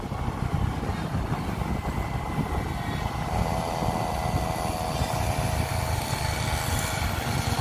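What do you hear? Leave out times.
Motorcycle engines running at road speed: the small petrol engine of a homemade wooden-frame motorbike and the bike filming alongside it, over a steady rush of wind and road noise.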